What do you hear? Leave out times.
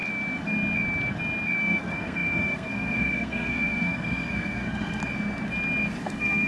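Reversing alarm beeping steadily, a high repeating tone, as a Scania 6×4 tractor unit backs a loaded multi-axle trailer. Its diesel engine runs low and steady underneath.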